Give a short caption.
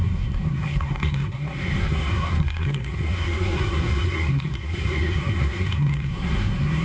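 Mazda Miata race car's four-cylinder engine running hard at high revs, with wind rushing past.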